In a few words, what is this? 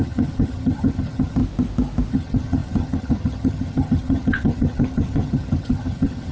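coloured pencil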